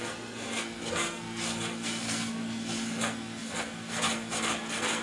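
Repeated rubbing and scraping strokes, irregular and a few a second, over a steady low hum.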